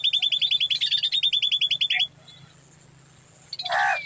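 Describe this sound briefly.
Bulbul nestlings begging to be fed at the nest.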